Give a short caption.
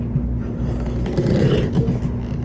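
Hand-held canning crimper being turned around the metal lid of a glass jar.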